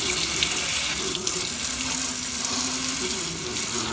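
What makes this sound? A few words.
gas torch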